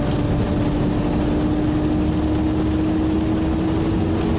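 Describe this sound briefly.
Volvo B7TL double-decker bus under way, heard from the lower deck: a steady whine from its engine cooling fan over the engine and road rumble.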